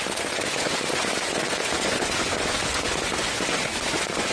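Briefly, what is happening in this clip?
Heavy rain pouring down and spattering on a flooded dirt path and puddles, a dense, steady hiss.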